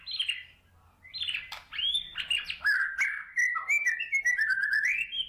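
White-rumped shama (murai batu) singing: a burst of rich, varied phrases, a short pause about half a second in, then a fast run of whistled notes, many slurring downward.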